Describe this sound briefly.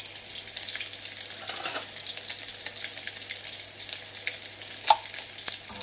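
Chopped garlic heating in oil in a steel wok.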